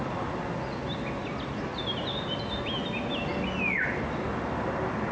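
A songbird sings a quick series of short, high, downward-slurred notes, ending in a louder falling note, over steady outdoor background noise.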